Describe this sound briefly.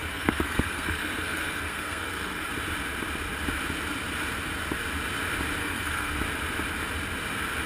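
Steady rush of wind and tyre noise from a fast downhill ride on asphalt.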